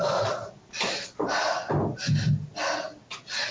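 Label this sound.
breathing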